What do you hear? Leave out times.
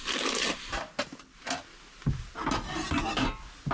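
Knocks, thunks and rustling as gear is handled inside a small wooden camper shell, with a plastic storage box opened and shut.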